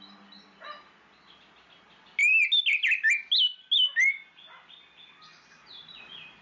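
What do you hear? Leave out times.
Orange-headed thrush singing: loud phrases of rapid, high, clear notes and slurred whistles.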